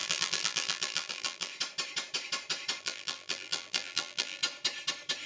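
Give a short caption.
Full-size vertical marine steam engine running on the bench.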